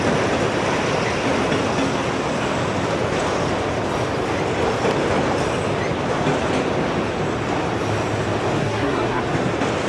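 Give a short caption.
Freight train of autorack cars rolling past: a steady rumble and clatter of steel wheels on rail.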